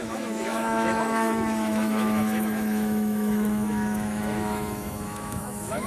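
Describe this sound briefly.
Radio-controlled Extra 330SC model aerobatic plane flying overhead.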